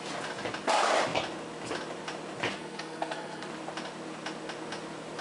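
Pot of penne boiling on an electric coil burner: scattered light ticks and pops, with one short, louder burst of hiss about half a second in.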